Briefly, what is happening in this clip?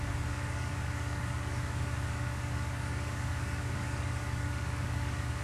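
A steady low hum with a faint whine of several held tones above it, unchanging.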